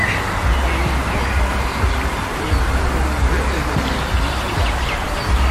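Outdoor park ambience: a low, gusty rumble of wind on the microphone, faint distant voices around the middle, and a short rising bird chirp right at the start.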